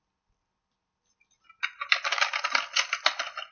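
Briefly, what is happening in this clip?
Computer keyboard typing in two quick bursts of rapid key clicks.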